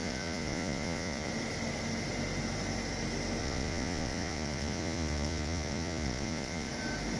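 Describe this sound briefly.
Okuma MC-5VA vertical machining centre running.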